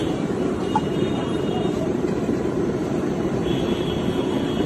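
Steady noise of a busy street with passing traffic around a roadside food stall, with a faint vehicle horn about four seconds in.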